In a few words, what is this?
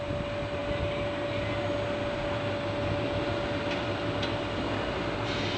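wind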